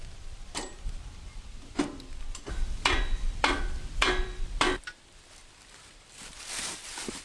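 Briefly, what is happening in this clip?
Steel sawmill parts clanking against each other as they are handled and fitted onto the frame.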